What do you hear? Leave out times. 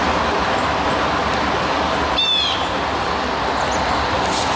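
Steady rush of creek tailwater flowing.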